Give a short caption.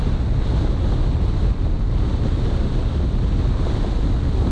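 Steady wind rush buffeting the microphone over the low rumble of a car driving along a road.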